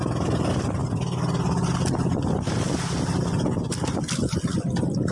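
Small outrigger boat's engine running with a steady low hum, with water slapping and knocking against the hull. The engine hum fades about four seconds in.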